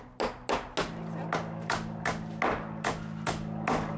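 Hammer driving nails into wooden boards: about eleven sharp blows at a steady pace of two to three a second, over a steady low hum.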